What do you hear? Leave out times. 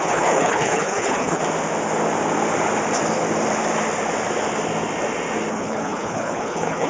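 Steady rush of sea water churning along a moving motor-sailboat's hull, with a faint steady low hum from the boat's engine underneath.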